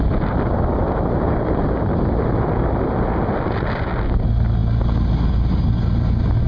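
Golf cart driving over a grass track, its motor running steadily under a strong rush of wind on the microphone.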